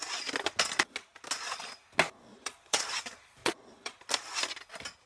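Skateboard trucks grinding and scraping along a metal handrail, broken by many sharp clacks and knocks as the board hits the rail and the ground.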